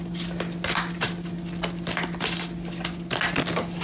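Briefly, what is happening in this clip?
Oracle cards being shuffled and handled, a run of irregular soft clicks and taps, over a steady low hum.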